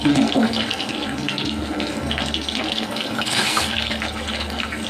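Batter-coated chicken pieces deep-frying in hot oil in a kadai, sizzling with a steady dense crackle of small pops.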